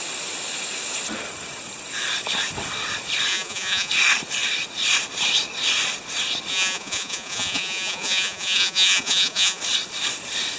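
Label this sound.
paintbrush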